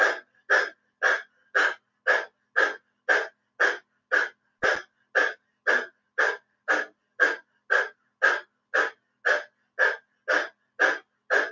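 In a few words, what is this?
panting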